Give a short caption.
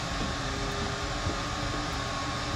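Steady machine hum, like a fan or blower running, with a few light knocks from hand work on the car.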